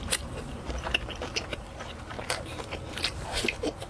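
Close-miked chewing and lip smacking of a mouthful of food, a string of irregular clicks.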